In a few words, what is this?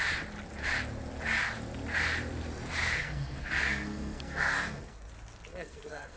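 scrubbing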